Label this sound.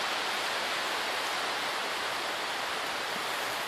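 rain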